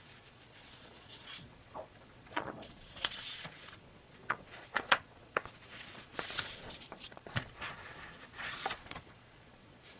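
Paper and small craft supplies handled on a desk: irregular paper rustles mixed with sharp little taps and clicks, starting about one and a half seconds in.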